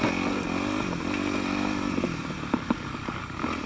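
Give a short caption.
Yamaha YZ250F dirt bike's single-cylinder four-stroke engine revving up and down as it is ridden along the trail, with scattered sharp knocks.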